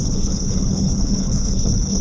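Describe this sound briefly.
Steady insect chorus in the woods, a continuous high-pitched trill that does not let up, over a low steady hum.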